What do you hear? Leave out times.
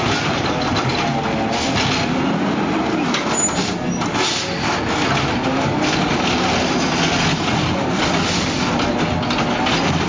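McNeilus ZR side-loader garbage truck's natural-gas engine revved hard over and over, its pitch rising and falling, while the automated arm works.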